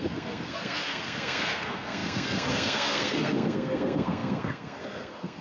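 An engine passing by: its noise swells to a peak about two and a half to three and a half seconds in, then fades.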